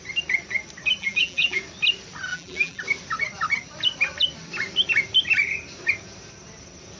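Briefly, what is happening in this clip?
Yellow-vented bulbul (trucukan) singing.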